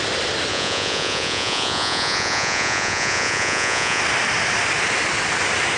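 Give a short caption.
Water rushing over a low river dam's spillway in a steady roar of whitewater.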